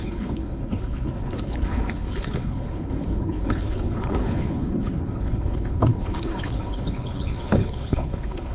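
Kayak being paddled on a pond: water sounds from the paddling over a steady low noise, with two sharp knocks about five and a half and seven and a half seconds in.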